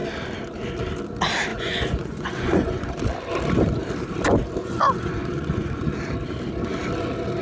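Kick scooter wheels rolling over a concrete sidewalk: a steady rumble with a few sharp knocks.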